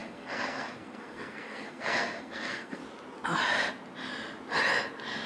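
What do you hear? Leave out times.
A woman breathing hard with the effort of triceps bench dips.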